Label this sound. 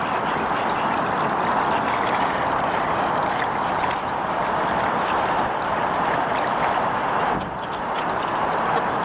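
duck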